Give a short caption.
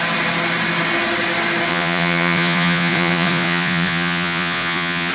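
Shop vacuum switched on with a rising whine and a steady rush.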